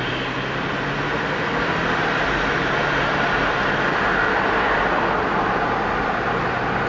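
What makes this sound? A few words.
car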